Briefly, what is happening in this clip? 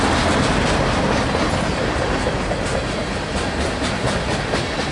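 Freight cars of a passing train rolling by close at hand: a steady rumble of steel wheels on rail with clicking over the joints.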